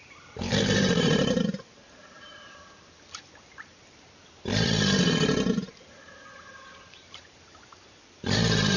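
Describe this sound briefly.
American alligator sounds.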